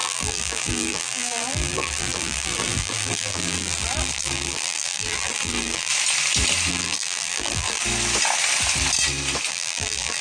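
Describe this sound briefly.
Mussels in their shells being stirred with a metal spoon in a hot aluminium pot, sizzling steadily, with irregular clinks of shell and spoon against the pot.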